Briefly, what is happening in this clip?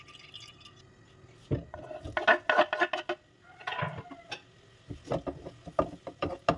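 Kitchen cookware clatter.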